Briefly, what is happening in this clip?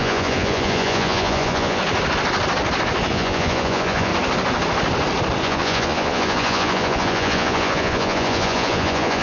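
DR class 41 steam locomotive 41 1144 working hard up a steep gradient, its exhaust beats coming in fast succession over the rumble of wheels on rail, heard from a carriage window just behind the engine.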